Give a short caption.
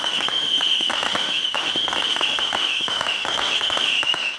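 Saturn missile battery firing whistling rockets one right after another: a continuous, wavering high whistle with rapid crackling pops throughout.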